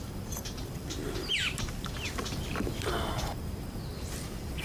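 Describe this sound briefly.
Wild birds chirping and calling.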